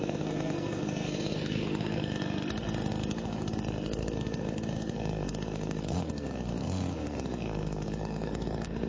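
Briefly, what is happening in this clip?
iBell two-stroke petrol chainsaw being pull-started: four short bursts as the starter cord is yanked.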